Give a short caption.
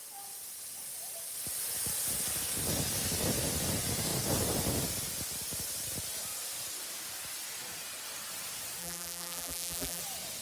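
Steam hissing from the open cylinder drain cocks of an L&YR Class 23 0-6-0 saddle tank engine as it starts away.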